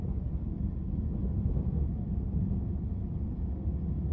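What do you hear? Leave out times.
Diesel engine of a 1966 MAN railbus running steadily, its note slowly rising.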